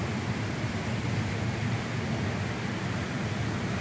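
Steady, even background hiss and hum of a large store interior, with no distinct sounds standing out.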